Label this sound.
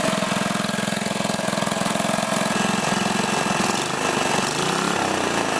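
small engine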